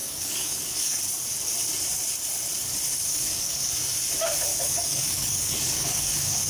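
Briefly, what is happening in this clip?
Pork, shrimp and green beans sizzling steadily in a wok, with stirring.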